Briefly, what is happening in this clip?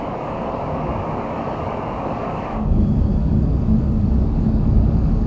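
Steady low rumble of road and tyre noise inside the cabin of an all-electric 2026 Mercedes-Benz CLA on the move, with a low steady hum and no engine note.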